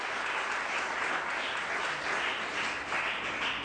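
Audience applauding, a dense steady clapping that stops right at the end.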